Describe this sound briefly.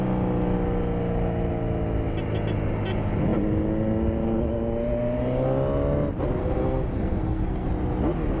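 Suzuki Hayabusa's inline-four engine, breathing through an Atalla stainless-steel aftermarket exhaust tip, pulls up through the gears several times. The pitch climbs and drops at each shift.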